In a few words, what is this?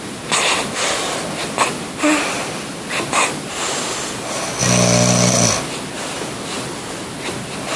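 snoring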